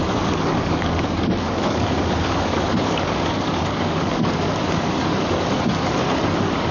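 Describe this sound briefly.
Heavy rain falling on a car's roof and windows, heard from inside the cabin over the car's low hum.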